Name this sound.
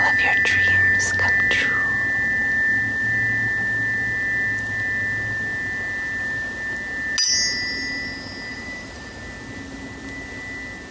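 tuning fork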